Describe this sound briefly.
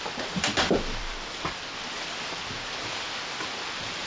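Split firewood knocking against the inside of a steel woodstove firebox as it is loaded in.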